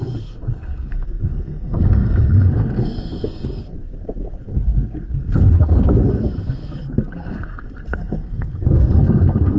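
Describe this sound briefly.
Scuba diver breathing through a regulator underwater: a hiss on each inhale.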